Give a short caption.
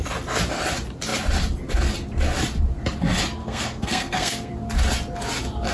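Paintbrush scrubbing and rustling over the crumpled paper of a papier-mâché volcano, irregular short strokes, with a few soft low knocks from handling.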